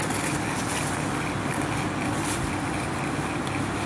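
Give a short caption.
Hand-sewing a zipper into a fabric bag lining: irregular soft rustles and scrapes of fabric and thread being drawn through by a needle, over a steady background hum.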